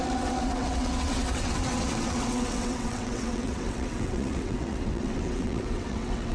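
Diesel locomotives passing close by: a steady engine drone with several held tones over a low rumble and the hiss of wheels on rail. The sound cuts off abruptly near the end.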